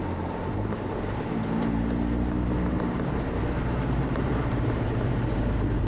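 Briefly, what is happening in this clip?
Audi TT's engine and tyre/road noise heard from inside the cabin while driving on a race circuit, the engine note shifting up and down in pitch several times with throttle and gear changes, with some wind noise.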